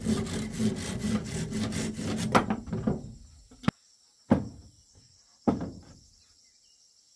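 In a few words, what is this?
hand saw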